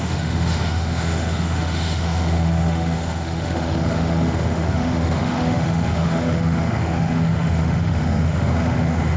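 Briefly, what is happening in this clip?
Large helicopter's turbine engine and rotor running steadily as it taxis on the airfield.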